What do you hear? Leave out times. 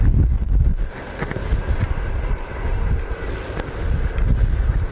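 Wind buffeting a body-worn camera's microphone in gusts.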